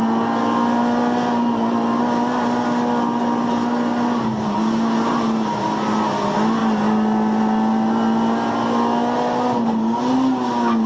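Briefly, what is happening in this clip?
Honda Civic Type R race car's four-cylinder engine heard from inside the cabin, pulling hard at high revs.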